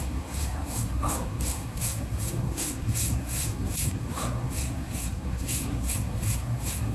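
Razorock Eco single-edge razor scraping through lathered beard stubble in quick, short strokes, about three faint scratchy strokes a second.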